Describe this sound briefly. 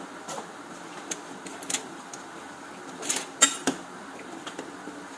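Scattered light clinks and knocks of kitchen things being handled over a steady background hiss.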